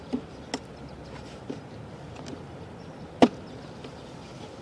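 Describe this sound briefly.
Sewer inspection camera being pushed through a drain pipe: scattered sharp knocks and clicks over a steady hiss.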